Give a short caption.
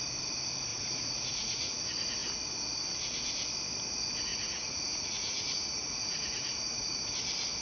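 Night insect chorus: a steady high trill.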